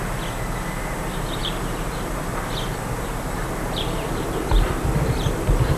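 Garden ambience: small birds chirping now and then in short high notes over the steady hiss and low hum of an old camcorder tape, with a few low thumps on the microphone near the end.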